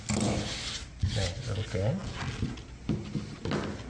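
Mohair pile weatherstrip being pressed into the groove of a window-screen frame with a screen spline pusher tool: rubbing and scraping, with a couple of short knocks.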